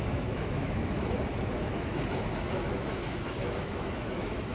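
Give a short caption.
New York City subway car on the F line running, heard from inside the car: a steady, loud rumble of wheels on rail and car noise.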